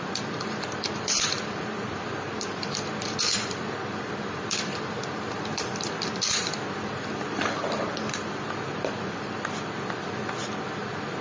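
Metal clicks and clacks of a Derya Carina CMX-100 shotgun being loaded and handled, with three louder clacks about two seconds apart among lighter clicks. No shot is fired.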